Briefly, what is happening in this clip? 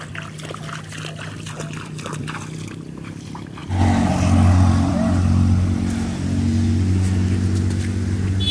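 Splashing and sloshing of feet and hands in shallow, weedy floodwater over a low steady hum.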